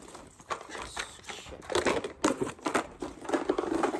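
Rustling, crinkling and light knocking of a soft fabric tackle bag and large Bass Pro plastic tackle trays being handled as a tray is pushed in sideways to see if it fits. The handling gets busier and louder about halfway through.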